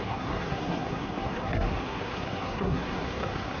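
Car engine idling steadily, heard from inside the car, with two sharp thumps about a second apart.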